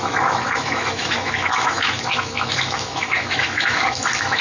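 Wooden spatula stirring watery khichuri of rice, lentils and vegetables in a metal pot: irregular small sloshes of liquid and scrapes, one after another.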